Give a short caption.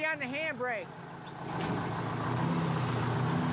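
Walter RDUL truck's diesel engine running on seven cylinders, one cylinder dead because the fuel lines to one injector were left off. Its speed rises and falls as the truck is moved.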